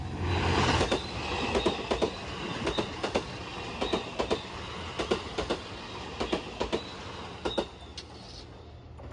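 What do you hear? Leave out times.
A Japanese level-crossing warning bell rings in a steady, pulsing repeated tone while the train approaches.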